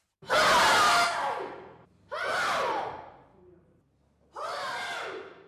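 Karate class shouting kiai together three times, about two seconds apart, the first shout the loudest, each one trailing off.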